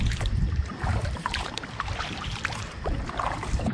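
Water lapping and splashing against the wooden hull of a small sailing kayak under way, in many short irregular splashes, with wind buffeting the microphone.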